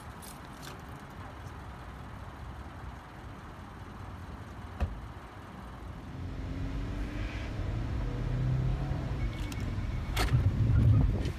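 A car's engine running: a low rumble that grows louder and steadier from about halfway through, with a sharp click about four and a half seconds in and a loud knock near the end.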